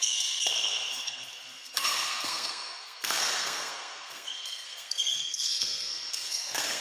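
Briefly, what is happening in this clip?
Badminton rally.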